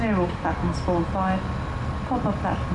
London Borough of Newham, UK - on Pudding Mill Lane train station